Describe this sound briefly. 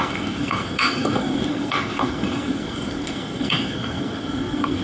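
Dry roasted seaweed (gim) crackling and crinkling as a hand in a plastic glove crushes and tosses it in a glass bowl, loud and dense.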